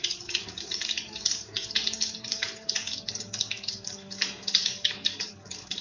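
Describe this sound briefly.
Rain falling steadily, a dense, irregular crackle of drops that goes on without a break.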